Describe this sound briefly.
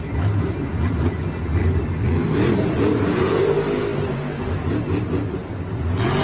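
Monster trucks' supercharged V8 engines revving hard and easing off again and again, the pitch rising and falling in repeated surges as they take the dirt jumps and pull wheelies.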